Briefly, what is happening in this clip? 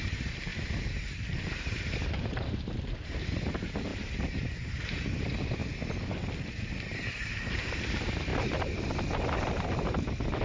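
Wind buffeting the rider-mounted camera's microphone as a mountain bike rolls fast down a dirt singletrack, mixed with tyre noise on the dirt and the bike rattling over bumps.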